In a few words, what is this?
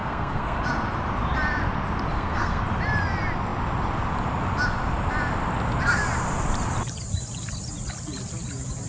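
bird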